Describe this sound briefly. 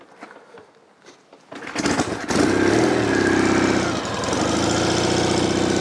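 A 1973 Norton Commando 850 Mk2's 828 cc parallel-twin engine is kick-started from cold, with no choke, its carburettors flooded by hand.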